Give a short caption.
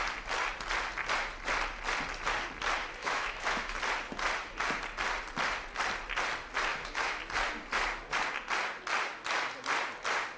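Theatre audience clapping in unison.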